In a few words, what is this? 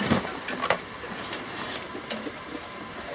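hand tools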